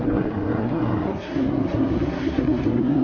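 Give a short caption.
Honda CBR1000RR's inline-four engine pulling hard at high revs, its note rising slowly and steadily as the bike accelerates.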